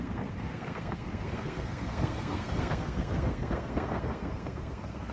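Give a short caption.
Wind rushing over an iPhone's built-in microphone on a moving motorcycle, a steady loud noise with the bike's engine and road noise underneath.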